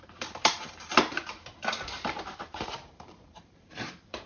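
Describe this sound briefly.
Hands handling a cardboard collector box and its packaging while taking out promo cards.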